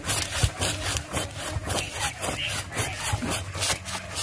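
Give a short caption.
Stone roller crushing whole coriander seeds and spices on a flat granite grinding stone (miris gala), a fast run of gritty crunching strokes. After a sudden cut, quieter scattered drips and splashes of liquid follow.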